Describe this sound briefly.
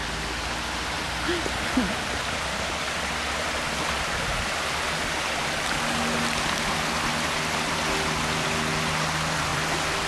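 A small rocky stream rushing and gurgling over stones, a steady wash of water, with a faint low hum underneath.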